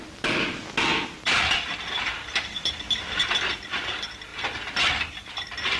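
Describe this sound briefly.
Irregular knocks and clatter.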